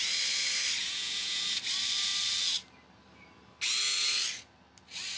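Small cordless ball-grip screwdrivers (Vessel) spinning free with no load: a high motor-and-gear whine that rises briefly as the motor spins up, then holds steady. It runs for about three seconds, stops, then comes back twice in short runs of about a second each.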